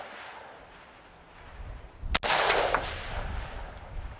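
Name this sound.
rifle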